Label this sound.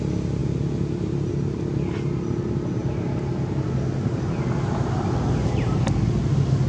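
vehicle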